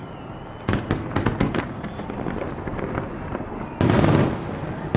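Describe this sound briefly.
Fireworks display: a continuous crackle of bursting shells.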